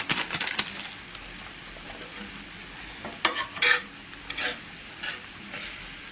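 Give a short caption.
Ground beef sizzling in a stainless steel pan as a metal slotted spatula stirs in taco seasoning.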